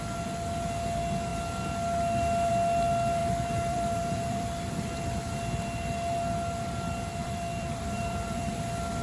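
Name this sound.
siren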